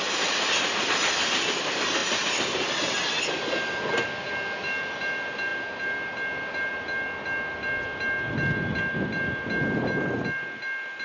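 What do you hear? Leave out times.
CN freight train of covered hopper cars rolling past close by, the wheels clattering loudly.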